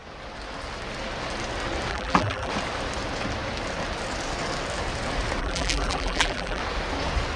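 A steady hiss with a few light clicks and knocks, as a roast chicken on a wire hook is handled and lifted out of a clay jar oven.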